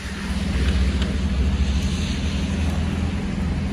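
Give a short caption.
A motor vehicle's engine running steadily close by.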